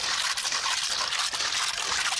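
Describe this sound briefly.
Snails being scrubbed by hand in water in a plastic colander: their shells clattering and scraping against each other and the basket, with water sloshing and splashing.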